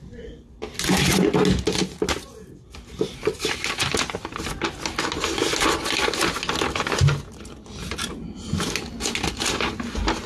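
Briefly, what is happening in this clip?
Cordless drill/driver run in several short bursts, its small motor speeding up and slowing down.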